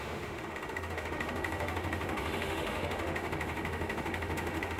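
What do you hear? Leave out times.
New Holland 3600-2 TX tractor's three-cylinder diesel engine idling steadily with no hunting, each cylinder's firing heard separately in a 'ghad ghad ghad' chug.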